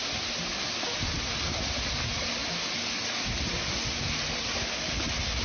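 Manyava waterfall pouring into its pool at close range: a steady rushing hiss of falling water.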